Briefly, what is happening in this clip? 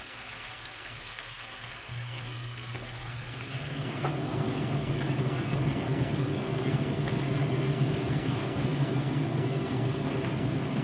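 Shrimp sizzling in hot oil in a frying pan as they are stirred and turned with a spatula.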